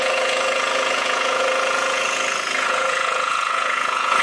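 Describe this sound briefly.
Scroll saw running and cutting through half-inch-thick wood.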